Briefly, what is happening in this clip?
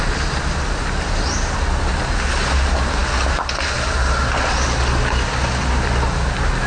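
Steady low rumble of wind on the microphone, over which a coconut palm frond rustles and scrapes as it is dragged and laid on the dirt, with scuffing flip-flop footsteps. A few short, high, rising chirps come now and then.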